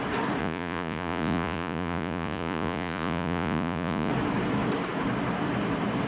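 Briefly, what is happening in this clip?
Steady room noise, a low hum with hiss, with a few faint, short high-pitched ticks scattered through it.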